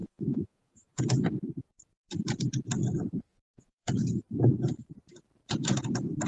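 Rapid small clicks and taps in short runs, with brief pauses between them.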